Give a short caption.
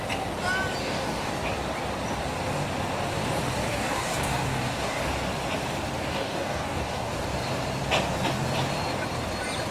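Mack CH tractor's diesel engine running as the truck pulls slowly away with a loaded lowboy trailer, heard at a distance with people's voices around.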